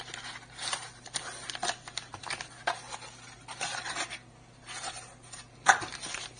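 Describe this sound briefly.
Hands unpacking a small cardboard box: scattered taps, scrapes and rustling of cardboard, a plastic bag and paper.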